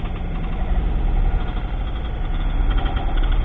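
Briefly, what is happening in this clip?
Motorcycle engine running at low speed as the bike rides through a flooded, muddy dirt track, its level swelling slightly now and then.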